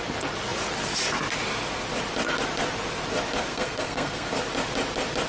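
4B graphite pencil scratching across hot-press watercolour paper in short, quick strokes, several a second, shading textured fur.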